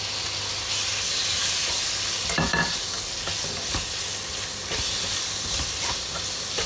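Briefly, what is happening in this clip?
Raw chicken strips sizzling as they go into a hot oiled non-stick pan.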